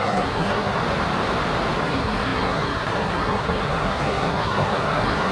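Steady, unbroken background noise of road traffic, even in level throughout.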